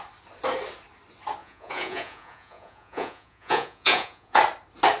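A cooking utensil knocking and scraping against a pot on the stove in a run of about ten short strokes as the stew is stirred, coming more regularly and louder in the second half.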